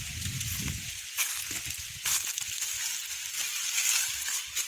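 Dry leaf litter and branches crackling and rustling as someone moves through to the fruit tree, with a few sharper snaps, the clearest about one and a half and two and a quarter seconds in. Under it runs a constant high hiss, and there is a low rumble in the first second.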